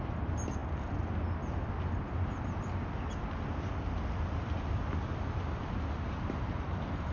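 Steady low outdoor rumble with faint high bird chirps now and then.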